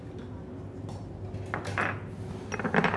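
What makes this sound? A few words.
dishes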